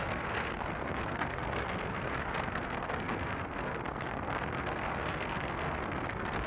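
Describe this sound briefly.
Steady rushing noise of wind buffeting the microphone, mixed with surf breaking on a sandy beach, with no clear firework bangs standing out.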